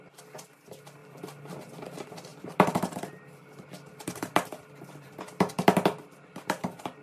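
Hands pressing and kneading shortcrust dough on a silicone baking mat: faint handling at first, then a few sharp knocks and thumps at uneven intervals from about two and a half seconds in.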